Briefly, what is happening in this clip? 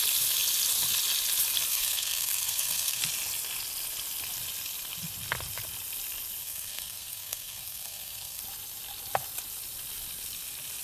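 Cauliflower mushroom sizzling steadily as it sautés in a small pan over a campfire. A few sharp clicks stand out.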